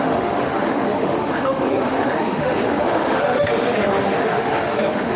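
Steady babble of many people talking at once, crowd chatter with no single voice standing out.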